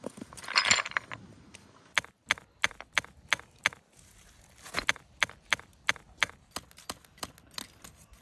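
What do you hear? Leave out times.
A sequence of close, hands-on sounds: a spade blade striking and cutting into grassy soil with sharp separate knocks.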